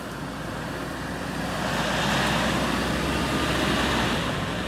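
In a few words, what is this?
4x4 engine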